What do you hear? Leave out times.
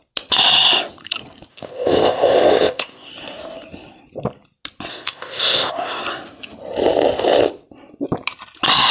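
Close-up eating sounds of hot noodle soup (thukpa).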